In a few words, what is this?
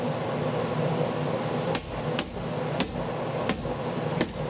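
staple gun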